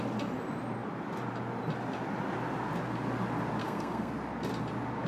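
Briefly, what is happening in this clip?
Coin-operated kiddie ride's motor running with a steady hum as it rocks, its mechanism giving off several short clicks and knocks.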